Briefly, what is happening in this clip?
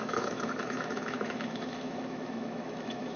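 A steady low mechanical hum runs throughout, most likely an appliance.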